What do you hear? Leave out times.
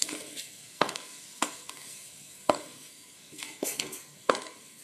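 A ladle knocking and scraping against a metal kadai, a dozen or so sharp strokes, while onions, tomatoes and green chillies sauté over a low sizzle.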